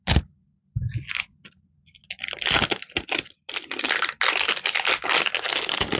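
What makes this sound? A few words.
plastic packaging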